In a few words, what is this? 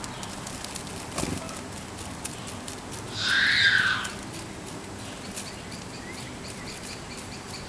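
bird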